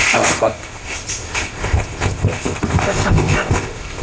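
Cardboard bicycle frame box being pulled open by hand: rustling with several dull knocks of the cardboard in the second half.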